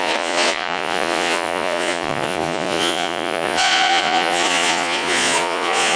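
Trials bike's freewheel hub clicking as the rider ratchets the cranks between hops, with sharp knocks as the tyres land on the container boxes, twice loudly, about half a second in and about three and a half seconds in.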